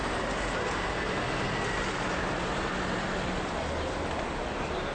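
Steady city street traffic noise heard from a moving bicycle, with a low rumble underneath and a faint steady hum for a couple of seconds around the middle.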